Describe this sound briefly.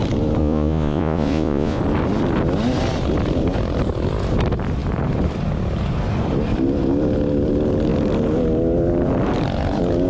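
Beta 300RR two-stroke dirt bike engine being ridden hard, its pitch climbing and dropping again and again as the throttle opens and closes, with wind noise on the microphone.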